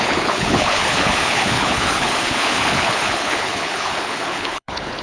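Steady rushing of wind and surf along a rocky shore, with no penguin calls. The sound cuts out for an instant about four and a half seconds in.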